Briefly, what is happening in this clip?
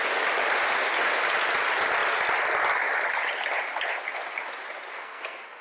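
Audience applauding.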